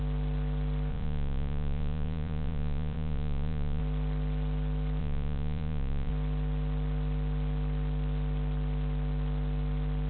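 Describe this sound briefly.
Steady electrical mains hum, a low buzz with a ladder of overtones, over a constant hiss, unchanging throughout.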